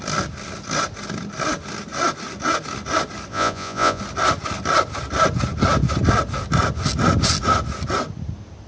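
Long hand saw cutting into a hewn timber beam, starting the angled kerf for a notch, with quick, even back-and-forth strokes, three or four a second. The strokes stop shortly before the end.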